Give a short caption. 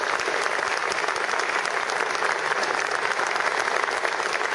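Audience applauding.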